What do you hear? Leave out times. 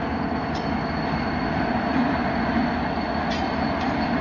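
A freight train and its Union Pacific diesel locomotives rolling through a rail yard.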